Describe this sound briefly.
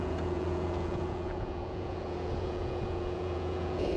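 Bobcat T190 compact track loader's diesel engine running steadily under load as its soil conditioner attachment churns through turf, with a steady whine above the low drone.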